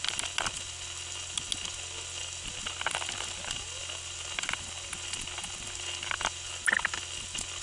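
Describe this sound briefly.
Irregular crackles and short clicks scattered throughout, over a steady low hum.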